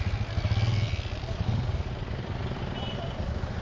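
Street traffic with a motorcycle engine running close by, loudest for the first second or so and then fading. Under it is a steady rough rumble of wind and road noise from riding a bicycle.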